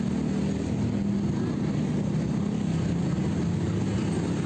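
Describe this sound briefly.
Motorcycle engine running steadily at low speed in slow, dense traffic, with the engines of surrounding cars and motorcycles mixed in.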